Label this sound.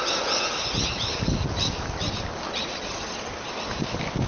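bird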